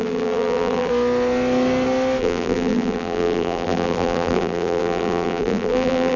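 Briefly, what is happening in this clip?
Chevron B8 race car's engine heard from the cockpit at racing speed.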